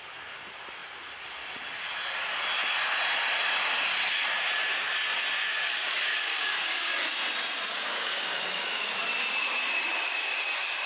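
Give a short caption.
Twin-engine Boeing 767 jet airliner on final approach passing low overhead, its engines running at approach power.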